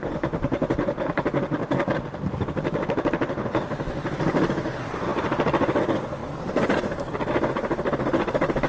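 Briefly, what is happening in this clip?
Longboard wheels rolling over concrete paving slabs.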